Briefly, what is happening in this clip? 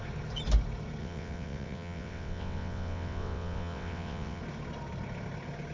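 A vehicle engine running steadily.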